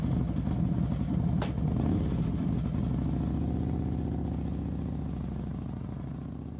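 Motorbike engine running steadily while riding, with a short click about one and a half seconds in and a brief rise in engine pitch just after. The sound then fades away toward the end.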